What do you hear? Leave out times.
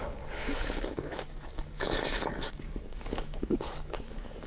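A person biting into and chewing a hot dog in a bun topped with chili sauce: a continuous run of small wet mouth sounds.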